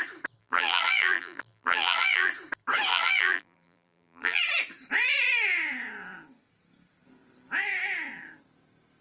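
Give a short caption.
Two male domestic cats fighting over territory.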